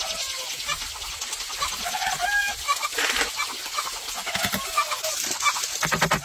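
Chickens clucking. Near the end, a hammer tapping a nail into a wooden plank in quick, even strikes, the loudest sound.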